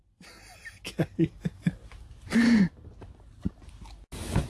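A quick run of short clicks and knocks close to the microphone, then one louder thump near the end.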